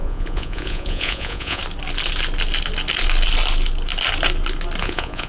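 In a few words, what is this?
plastic wrap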